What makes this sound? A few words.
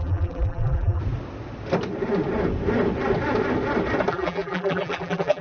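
engine starter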